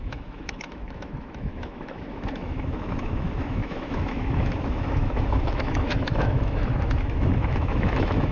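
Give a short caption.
Wind rushing over the camera's microphone as a mountain bike rolls down a dry dirt trail, with tyre crunch and small clicks and rattles from the bike.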